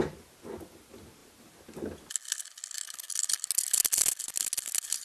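Metal drain tool in a brass shower drain, turned with a screwdriver to tighten the drain nut: soft handling sounds, then from a little over two seconds in a quick run of rattling, scraping metal clicks.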